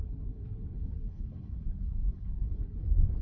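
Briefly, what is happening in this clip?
Wind buffeting the microphone, a loud, uneven low rumble.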